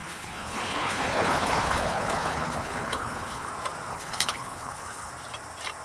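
Rushing noise of a vehicle passing by, swelling about half a second in and fading away over several seconds, with a few light metal clicks from the lantern's top cap being unscrewed.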